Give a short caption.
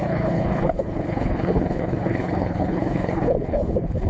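CFMoto CF800-Z8 side-by-side buggy's engine running under load as the buggy churns through deep mud and water, its revs shifting a couple of times.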